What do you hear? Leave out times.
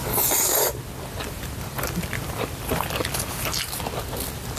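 Close-miked chewing and small mouth clicks from eating a spoonful of sticky rice topped with preserved radish.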